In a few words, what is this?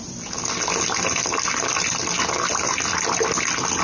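pouring water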